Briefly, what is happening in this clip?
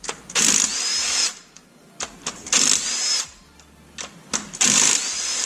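Cordless drill-driver backing out LS1 rocker-arm retainer bolts one after another.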